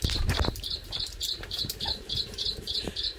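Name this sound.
insect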